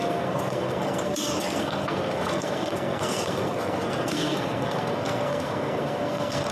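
Black Labrador puppies feeding on a concrete kennel floor: small ticks and scuffs of paws and kibble over a steady background noise, with two sharp knocks, one about a second in and one about four seconds in.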